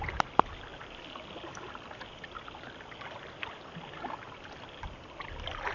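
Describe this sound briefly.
Canoe being paddled: water sloshing and splashing from paddle strokes, with knocks on the hull.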